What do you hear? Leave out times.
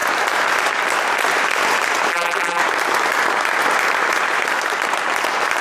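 Audience applauding: dense, steady clapping from many people, louder than the speech before it.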